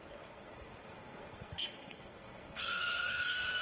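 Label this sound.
barred owl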